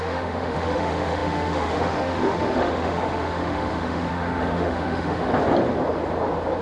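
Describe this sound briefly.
Heavy diesel engine running at a steady speed, with a few short clatters of rock as the excavator bucket digs into broken stone.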